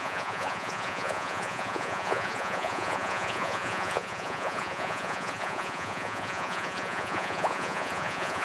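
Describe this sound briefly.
Water from a spillway waterfall pouring steadily into a koi pond, a continuous splashing rush.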